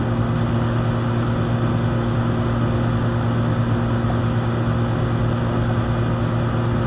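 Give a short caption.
Steady machine hum of a motor running at an even speed, with a low drone that does not change.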